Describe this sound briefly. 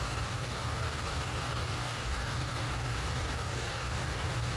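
Chicken, onions and peppers sizzling and simmering in a frying pan as their liquid cooks off, a steady hiss over a low hum.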